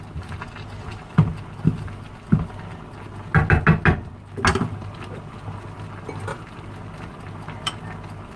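Wooden spatula stirring vegetables in a nonstick frying pan, scraping and knocking against the pan. About three and a half seconds in comes a quick run of four loud knocks and one more just after, then only a few faint clicks.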